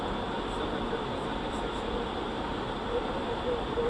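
Steady flight-deck noise of an Airbus A300-600 in flight on its descent: an even, unchanging rush of airflow and aircraft systems heard inside the cockpit.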